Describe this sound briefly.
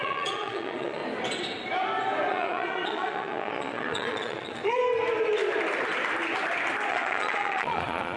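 Basketball being dribbled on a hardwood gym floor during a game, with spectators' voices and shouts echoing in the hall around it.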